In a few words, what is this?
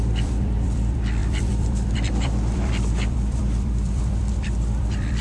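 duck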